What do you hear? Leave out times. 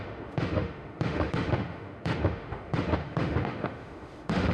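Daytime fireworks display.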